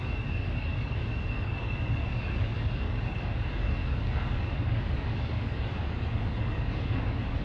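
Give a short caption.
A long double-stack intermodal freight train rolling past, its container cars making a steady, heavy rumble.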